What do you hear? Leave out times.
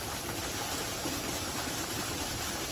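Storm runoff pouring out of a culvert pipe into a swollen creek.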